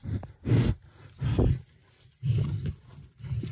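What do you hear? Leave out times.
A Jersey heifer feeding from a plastic tub close to the microphone: hay rustling, nosing and chewing, with a string of sharp knocks as its head bumps the tub and the phone.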